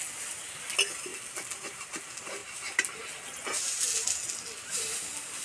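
Spinach-and-gram-flour fritters sizzling as they shallow-fry in mustard oil in a metal kadai. A metal spatula scrapes and taps against the pan a few times as they are turned.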